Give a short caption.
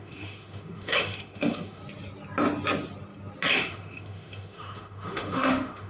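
Steel spatula scraping and knocking against an aluminium kadhai while ground coriander, dry fruits and seeds are stirred and roasted. The strokes come irregularly, about eight in all.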